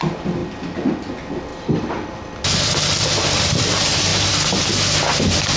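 Audio picked up by a camera on a cat's collar: a few sharp clicks and soft knocks as the cat goes down stairs, then a steady hiss with faint low thumps as it walks, which starts and cuts off suddenly.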